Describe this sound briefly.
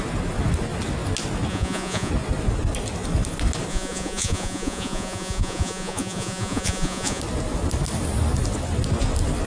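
Wood fire of split logs burning, with irregular sharp crackles and pops over a steady low rumble of flame.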